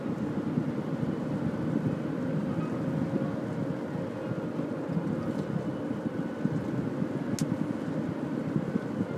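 Steady road noise of a car's tyres and engine on a wet road, heard from inside the cabin, with one short sharp click near the end.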